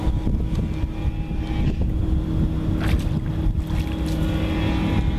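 A boat motor hums steadily under wind buffeting the microphone. A few short splashes come about three to four seconds in, as a hooked crappie thrashes at the water's surface.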